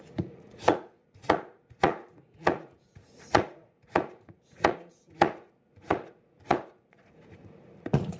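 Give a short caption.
Chef's knife chopping raw pumpkin on a cutting board.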